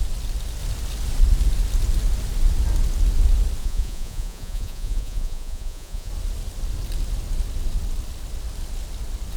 Atkočiškės, Lithuania, watcing eclipse of the sun - watcing eclipse of the sun
20 March 2015, ~12:00